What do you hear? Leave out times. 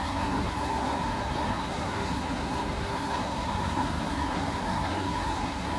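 LPG-fuelled Daewoo G20SC forklift engine idling steadily.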